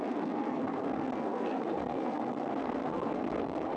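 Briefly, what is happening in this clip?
Steady rushing noise picked up on board a Cularis electric RC motor glider in flight: air rushing past the airframe in strong wind.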